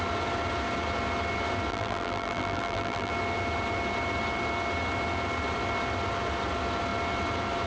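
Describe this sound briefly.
Helicopter in steady flight, heard from on board: a loud, unchanging engine and rotor noise with a constant high whine.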